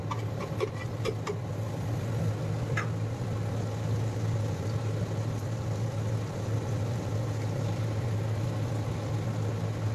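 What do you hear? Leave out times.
Sliced ridge gourd frying and sizzling in a nonstick pan, stirred with a spatula that clicks and scrapes against the pan now and then, mostly in the first two-thirds. Under it runs the steady low hum of an induction cooktop.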